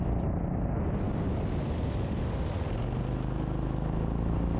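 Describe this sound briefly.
Go-kart engine running steadily at part throttle as the kart drives around a wet track.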